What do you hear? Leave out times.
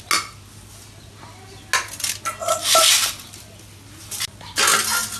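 A metal spoon and stainless steel bowls clinking and scraping: a few sharp single clinks.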